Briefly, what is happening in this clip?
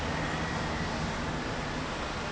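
Heavy road traffic, cars and trucks passing steadily.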